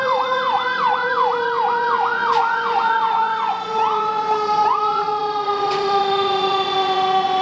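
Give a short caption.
Emergency vehicle sirens: one long siren tone slides slowly and steadily down in pitch.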